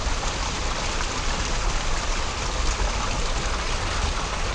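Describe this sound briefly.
Small rock waterfall spilling into a koi pond.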